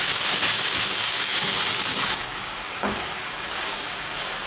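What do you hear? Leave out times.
Chopped onion, carrot and cucumber sizzling in oil in a frying pan, with a few faint knocks of stirring.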